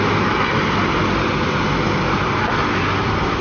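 Steady low rumble of outdoor town ambience with traffic noise, with one faint click about two and a half seconds in.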